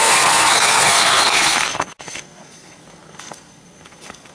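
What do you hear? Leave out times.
Electric meat grinder running as it grinds tomatoes, its motor whine wavering in pitch with the load.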